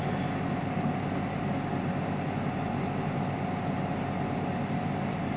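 Steady mechanical hum: one constant mid-pitched tone over an even rushing noise, unchanging in level.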